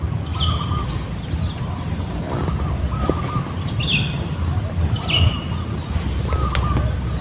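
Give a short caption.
Wild birds chirping and calling over and over in the surrounding trees, over a faint steady high hiss, with a few sharp clicks from handling.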